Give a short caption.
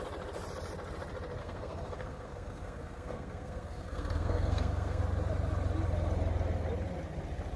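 Tractor's diesel engine running steadily as it drives a mounted boom sprayer slowly through a crop field.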